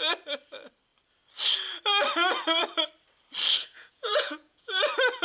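A man's stage-acted sobbing: wavering, wailing cries in short broken bursts, with gasping breaths between them.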